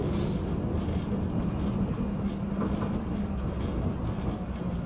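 Tram running along its track: a steady rumble of wheels on rails with a low hum and occasional clicks as the wheels pass over rail joints.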